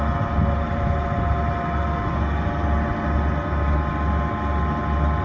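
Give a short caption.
Vertical 30 hp electric motor driving a tubewell turbine pump, running with a steady hum and whine made of several steady tones over a low, evenly pulsing throb.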